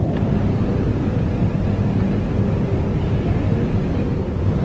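Steady low rumble of airport apron noise, with a faint hum from aircraft and ground equipment running.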